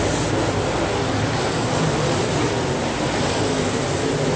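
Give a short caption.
A field of dirt late model race cars running laps together, their engines giving a loud, steady, unbroken drone.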